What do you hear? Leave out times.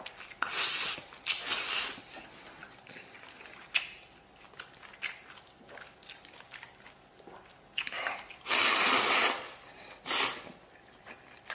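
A person eating noodles noisily.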